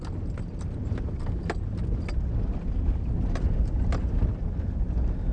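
A vehicle driving, a steady low rumble with scattered sharp clicks and rattles over it.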